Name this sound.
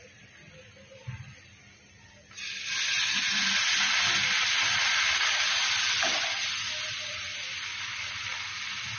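frying pan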